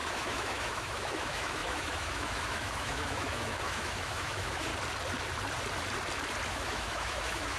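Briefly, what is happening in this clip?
Steady swishing and sloshing of stream water around legs wading through it, with no distinct splashes standing out.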